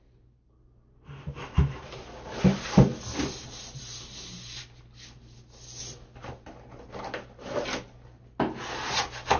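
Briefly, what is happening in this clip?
Wallpaper being hung and smoothed onto a pasted wall.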